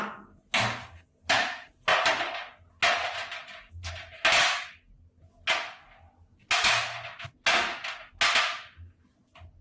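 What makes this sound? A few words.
metal parts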